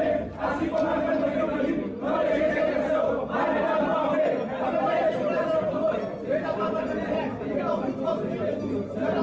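A team of men in a huddle speaking together in unison, many voices at once in short phrases, echoing in a tiled room.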